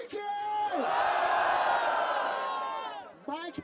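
A few drawn-out shouts, then a large crowd cheering and yelling loudly for about two seconds before fading. This is the audience voting by noise for a rapper at the close of a freestyle battle.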